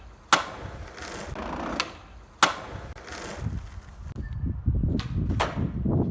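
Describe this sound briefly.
Skateboard (Baker deck, 52 mm Ricta wheels) rolling on concrete with a low rumble, broken by sharp clacks of the board.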